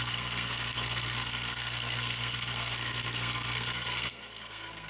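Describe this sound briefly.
A small bench grinder runs with a steady motor hum while a metal bicycle part is pressed against its wheel, making a continuous grinding rasp. The part is being ground down by about a millimetre so it will slide into the fork.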